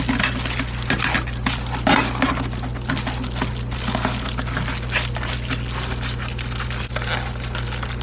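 Homemade pot cozy of Reflectix foil-bubble insulation and foil tape crinkling as it is handled and fitted over a cooking pot. Sharper crackles come in the first couple of seconds, then lighter, irregular rustling.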